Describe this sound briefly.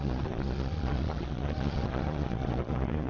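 Wind buffeting the microphone of a camera on a speeding boat, a loud, steady rumble over the rushing wake and spray of a Suzuki outboard-powered boat under way.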